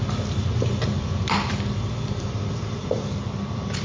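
A hand mixing moist ground rendang spice paste in a plastic bowl: soft squishing, with a sharp tap against the bowl about one and a half seconds in and a smaller one about three seconds in, over a low steady hum.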